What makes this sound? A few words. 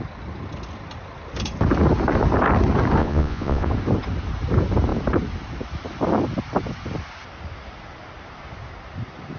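wind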